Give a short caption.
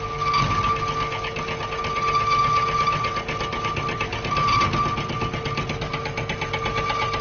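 Homemade lathe driven by a washing-machine motor, running with its tool bit cutting down the crown of an aluminium piston: a steady whine under a fast rattle of tool chatter, swelling louder several times.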